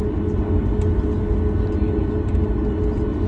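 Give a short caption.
Boeing 737 MAX 8's CFM LEAP-1B engines running at low taxi thrust, heard inside the cabin as a steady deep rumble while the jet rolls along the runway.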